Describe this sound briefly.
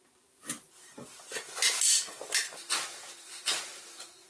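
Hand tools working wood.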